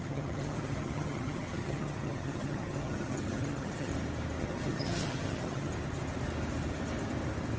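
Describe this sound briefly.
Bradbury / Herr Voss steel-coil cut-to-length line running: a loud, steady machinery drone with a constant hum.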